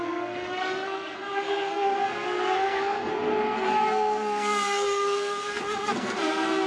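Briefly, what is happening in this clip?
A racing car's engine at full throttle on track.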